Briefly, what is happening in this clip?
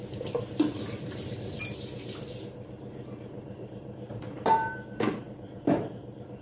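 Metal kitchen utensils clinking and knocking against pots and dishes: about half a dozen sharp, irregular strikes, some ringing briefly.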